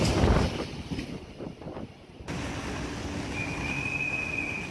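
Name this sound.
freight train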